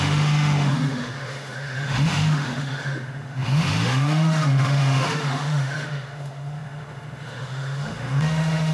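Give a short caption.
Old Jeep Cherokee's engine revving up and down again and again as it spins its wheels in snow.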